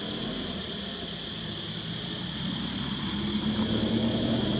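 A low engine hum, growing louder in the second half, over a steady high-pitched insect drone.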